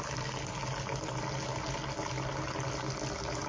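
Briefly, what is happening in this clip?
Warm black sesame soy milk poured from a height in a thin stream into a small rice cooker's inner pot, splashing into the gypsum and cornstarch slurry and foaming as it fills.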